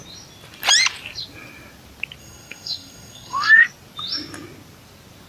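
Parakeet giving several short, separate calls, the loudest about half a second in and just before three and a half seconds in.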